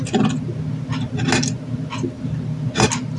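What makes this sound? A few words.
knife scraping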